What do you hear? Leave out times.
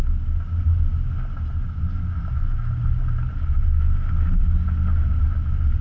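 Low rumble of a 2017 Nissan Armada SUV driving over a dirt off-road track, heard from a camera mounted low on its body beside a wheel: tyre and road noise with a faint steady whine.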